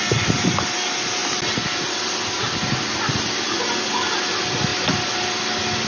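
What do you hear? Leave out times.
A steady, even hiss with a faint hum beneath it, broken by a few light taps and clicks as a steel square and pencil are set down and moved on the wood.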